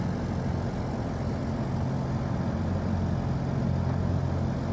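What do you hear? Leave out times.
Heavy diesel engines running steadily, a low even drone.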